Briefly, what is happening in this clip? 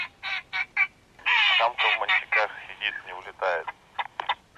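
Ducks quacking in several bursts of fast, repeated short calls, with sparser single quacks between the bursts.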